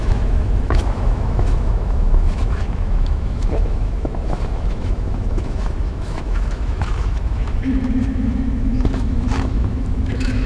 Mariánský Týnec monastery, Kralovice, Czechia - chapel ambience
Ambience inside the magnificent chapel of the monastery. Recorded during the 'Architecture of the Senses' seminar organized by the Agosto Foundation.